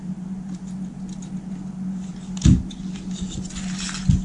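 Handling of a cassette deck's tape transport mechanism: light clicks and rattles of its metal and plastic parts, a sharp knock a little over halfway through and a smaller one near the end, with a brief scraping rustle between them. A steady low hum runs underneath.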